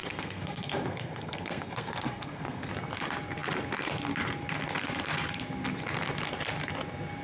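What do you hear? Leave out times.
Plastic snack-style packet of chicken meatballs crinkling as the meatballs are tipped out into a saucepan of water.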